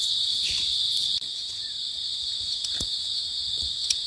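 Insects keeping up a steady, high-pitched drone, with a few faint clicks.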